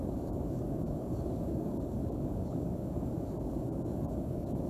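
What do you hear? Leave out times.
A steady low rumble of outdoor background noise, with no distinct bird calls.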